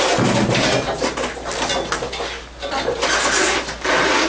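Clatter and shuffling as a wheelchair is rolled into place behind a person standing in leg braces: a thump about half a second in, then scattered clicks, knocks and rubbing.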